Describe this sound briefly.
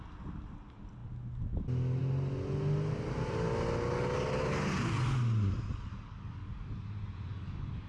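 Holden Torana's engine pulling away and accelerating through the gears, the revs rising and dropping back at each shift.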